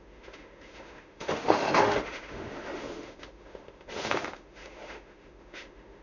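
Hands handling and squeezing pieces of wild honeycomb in stainless steel bowls, with two louder bursts of crushing and scraping against the metal, the first about one and a half seconds in and the second about four seconds in, and a short click near the end.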